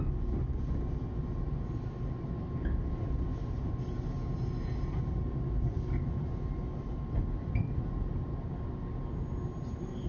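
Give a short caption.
Running sound of a 123 series single-car electric railcar (KuMoHa 123-2) under way: a steady rumble of wheels on rails with a steady whine.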